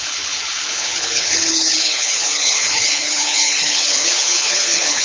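A handheld power drill running steadily as the hole is drilled into the wall.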